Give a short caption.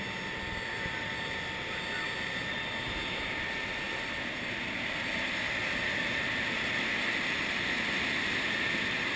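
Steady rush of wind and turboprop engine drone in the cargo hold of a C-130 Hercules in flight with its rear ramp open.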